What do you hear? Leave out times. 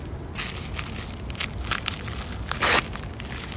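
Plastic film wrapper of a convenience-store rice ball crinkling and tearing as it is peeled open, with sharp crackles at the pulls. Birds chirp faintly in the background.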